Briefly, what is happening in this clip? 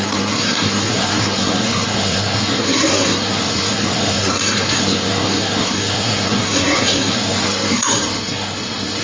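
Water sloshing and pouring over a steady low hum, with faint scattered ticks.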